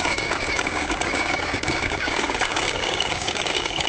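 Electric RC trail truck crawling over gravel while towing a loaded trailer: a steady motor and gear whine over crunching, crackling tyres on the stones.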